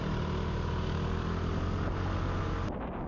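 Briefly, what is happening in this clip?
Motor vehicle engine running at a steady speed, a constant low hum.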